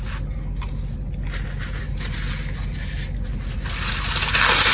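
Paper food wrapper rustling and crinkling as it is handled, with a few faint rustles first and then a louder, longer crinkle near the end. Under it is a steady low hum in the car's cabin.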